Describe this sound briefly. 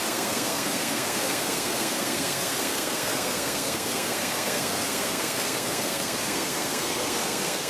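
Waterfall cascading down a rocky stream bed over boulders: a steady, unbroken rush of falling and splashing water.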